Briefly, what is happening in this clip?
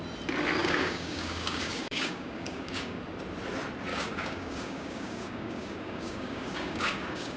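Plastering trowel and hand float scraping and smearing wet cement mortar onto a wall.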